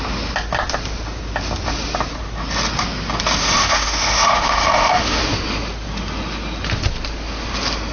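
Fingernails picking and scraping at adhesive paint masks on a plastic model's painted surface, with small clicks from handling the plastic airframe. A denser crackly peeling sound comes about three and a half to five seconds in, as a well-stuck mask is pulled up.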